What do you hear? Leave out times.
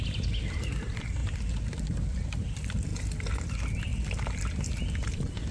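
Forest ambience: small birds singing in thin repeated trills over a steady low rumble.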